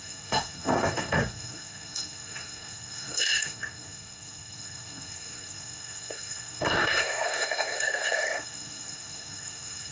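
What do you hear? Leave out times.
Irregular clicks, taps and clinks of spice jars and their shaker caps being opened, shaken and knocked against the pan.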